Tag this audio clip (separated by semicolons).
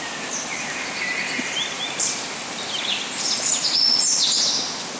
ambiance; field-recording; ambient; birdsong; bird; birds; ambience; nature; spring